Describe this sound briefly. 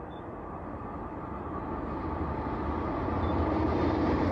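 An SNCF BB 22200-class electric locomotive and its train of flat wagons approach and pass at speed. The sound grows as the train nears.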